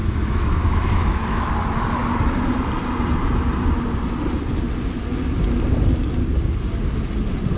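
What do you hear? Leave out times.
Steady rumble of wind and tyres on a bicycle ride along a road.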